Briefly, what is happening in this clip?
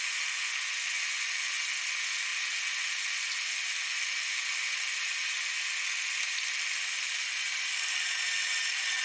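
Drill press running a twist drill through thick steel plate: a steady machine whine and cutting noise that holds at one level without breaks.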